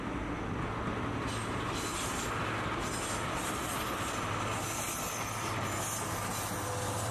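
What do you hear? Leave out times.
The Okuizumo Orochi trolley train passing close by, hauled by its DE15 diesel-hydraulic locomotive: a steady low engine drone with the clack of wheels over rail joints and a faint wheel squeal.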